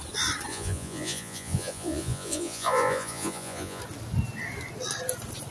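Flock of feral pigeons cooing, with low coos going on steadily and a few short higher calls.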